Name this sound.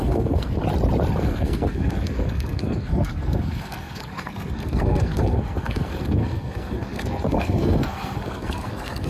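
wind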